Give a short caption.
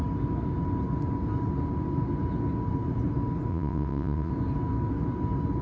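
Steady cabin noise of a Boeing 737-800 on approach: a continuous rumble of the CFM56 engines and airflow over the extended flaps, with a thin steady high tone running through it.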